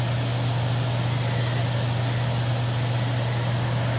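Steady low hum with an even background hiss and no change or breaks.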